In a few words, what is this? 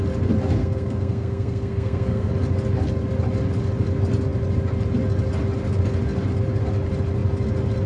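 diesel locomotive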